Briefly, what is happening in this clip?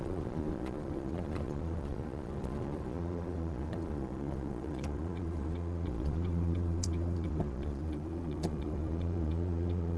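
Ford Focus 1.4's four-cylinder petrol engine and tyre noise heard from inside the cabin while driving, a steady low drone.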